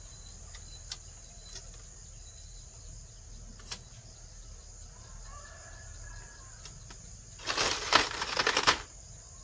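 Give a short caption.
Insects chirring steadily in the background.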